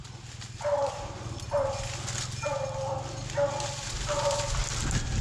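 Rabbit hounds baying on a rabbit's track, a steady string of similar calls about once a second, over a low steady hum.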